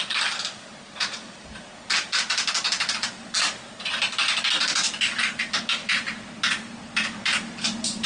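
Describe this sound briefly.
Typing on a computer keyboard: keys clicking in irregular bursts, with a low steady hum underneath for most of the time.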